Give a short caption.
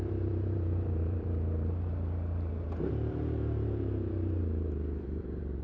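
Honda NC750X's 745 cc parallel-twin engine on its stock exhaust, heard onboard while riding.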